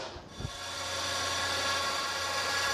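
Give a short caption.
Husqvarna riding mower running with its deck blades engaged, making a loud steady mechanical racket with a high whine from the deck spindles.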